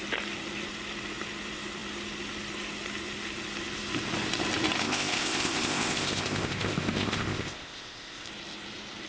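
Chopped onions sizzling in a clay pot, with two light clicks near the start. About halfway a louder crackling hiss swells for some three seconds and cuts off suddenly.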